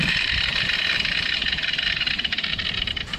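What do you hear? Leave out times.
Porter-Cable corded angle grinder with a cutoff wheel cutting steel on a mower's blade adapter, a steady high whine with hiss.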